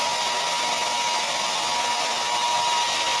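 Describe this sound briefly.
Handheld hair dryer blowing steadily, a constant whine from its motor over the rush of air, drying a dog's wet fur.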